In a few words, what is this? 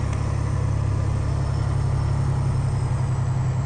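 truck engine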